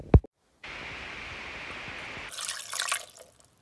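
Liquid poured into a pot over chopped vegetables for about a second, a little past the middle. A short, sharp knock comes just after the start.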